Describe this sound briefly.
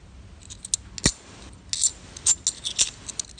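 A roll of clad Kennedy half dollars being opened.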